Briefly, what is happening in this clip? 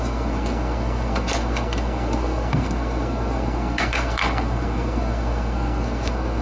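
A plastic food container being handled on a counter: sharp clicks and taps as its lid is pried off and set down.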